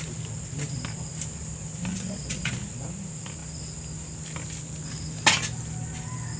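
Crickets chirring in a steady, continuous high-pitched trill, with a few small clicks and one sharp click about five seconds in.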